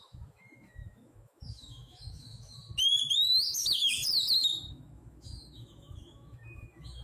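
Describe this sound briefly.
Oriental magpie-robin singing.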